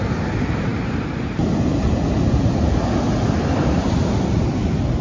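Ocean surf breaking and washing on the beach, with wind rumbling on the microphone; the noise gets a little louder about one and a half seconds in.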